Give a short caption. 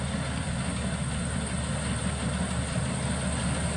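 Maxxi Bimo 102L rice combine harvester running while it harvests standing rice: a steady mechanical drone of engine and machinery that grows louder as it comes closer.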